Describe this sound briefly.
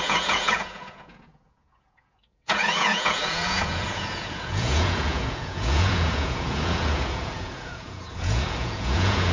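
An engine starting and revving in five separate bursts, each beginning abruptly and separated by short silences; the two longest rise in pitch as it revs.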